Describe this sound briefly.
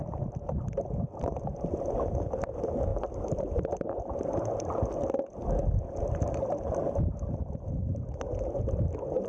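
Underwater sound picked up by a camera on a coral reef: a steady muffled rushing of water with many scattered short clicks and a faint steady high tone.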